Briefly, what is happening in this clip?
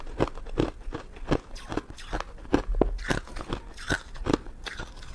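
Crushed ice being chewed close to a clip-on microphone.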